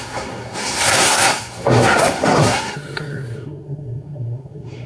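Rustling and swishing of a garment bag, clothes and a backpack handled by someone walking in, in several surges over the first three seconds, then only a faint steady low hum of room tone.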